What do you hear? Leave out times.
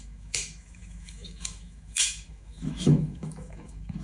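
Leatherman Rebar's plain knife blade cutting through thin cord.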